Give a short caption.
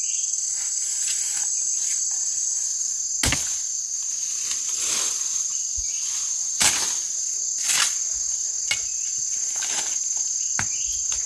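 Steady, high-pitched insect chorus, with scattered sharp knocks and clicks.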